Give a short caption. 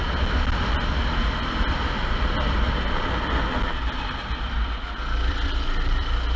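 Sodi SR4 go-karts' four-stroke single-cylinder engines running steadily.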